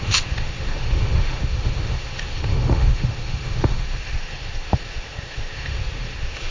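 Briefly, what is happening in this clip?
Kayak paddle strokes in sea water from a TRAK 2.0 folding kayak: repeated splashes and drips over a low wind rumble on the microphone. A few sharp clicks come through.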